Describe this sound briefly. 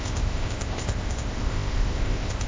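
Light, sharp computer mouse clicks, scattered irregularly and often in quick twos or threes, over a steady low hum and hiss.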